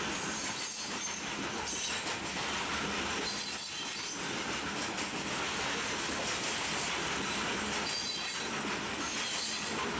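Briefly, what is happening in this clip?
Coal cars of a freight train rolling past close by: a steady, loud rumble and clatter of steel wheels on the rails. A few brief high wheel squeals come through now and then.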